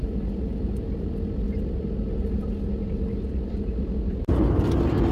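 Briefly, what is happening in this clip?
Steady drone of an airliner cabin.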